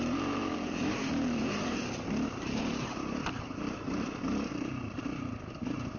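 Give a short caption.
Dirt bike engine heard up close on board while riding a trail, its pitch rising and falling with the throttle.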